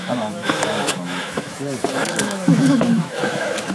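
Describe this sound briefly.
Voices of people talking, with a few sharp knocks and scrapes.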